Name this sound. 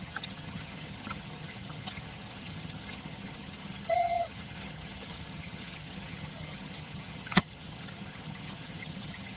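animal calls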